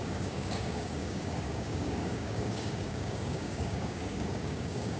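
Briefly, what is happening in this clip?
Steady rumbling machine noise of a deep subway station, heard while riding its long escalator down, with a few faint clicks.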